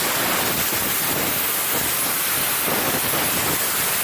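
Compressed-air blow gun blasting a loud, steady hiss into a rear brake backing plate and hub to blow out spider webs. The blast starts suddenly.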